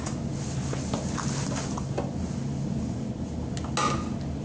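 Plastic toy dishes knocked on a tabletop: a few faint clicks, then one sharp knock about four seconds in, over a low steady room hum.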